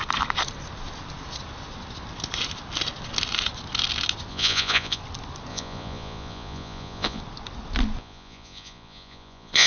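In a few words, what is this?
beer can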